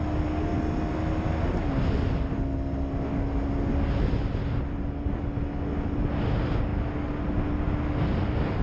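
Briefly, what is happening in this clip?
KTM Duke 125's 125cc liquid-cooled single-cylinder engine accelerating hard at full throttle. The revs climb and drop back several times as it shifts up through the lower gears. After a short gap the engine pulls steadily in a higher gear, its pitch rising slowly with a couple of brief dips at the shifts.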